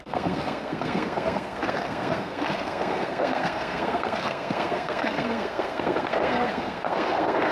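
Kayak paddle blades digging in and splashing, stroke after stroke, over the steady rush of a shallow riffle as the kayak is paddled hard through it.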